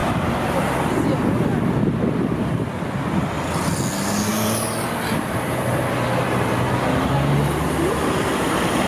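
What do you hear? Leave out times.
Busy city road traffic.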